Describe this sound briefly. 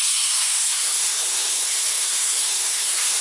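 SPA FireSense+ fire suppression system, with its bottle mounted upside down, discharging 4Fire Universal agent through its nozzles in a continuous loud hiss.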